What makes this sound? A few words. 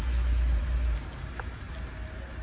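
rumble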